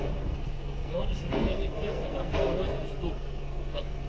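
A vehicle's engine idling steadily while stationary, heard from inside the cabin, with low voices in the background.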